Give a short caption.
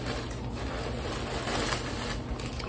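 A plastic mailer bag and tissue paper rustling and crinkling in irregular bursts as a package is opened and a garment pulled out of it.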